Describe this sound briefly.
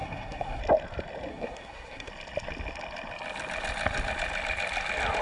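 Underwater sound picked up by a GoPro held beneath the surface while snorkeling.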